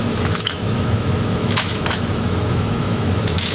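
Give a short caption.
Small screwdriver clicking and ticking against metal as it backs out the screws of a MacBook Pro's hard drive bracket, with hands handling the bracket and aluminium case, over a steady low hum.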